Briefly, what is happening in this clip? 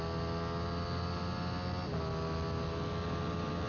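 Ducati Streetfighter V4S's V4 engine through a Termignoni slip-on exhaust, under way on the road.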